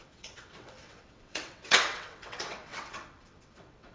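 A vanity light fixture and its metal mounting hardware being handled: a string of clicks and knocks, the loudest a sharp knock about two seconds in.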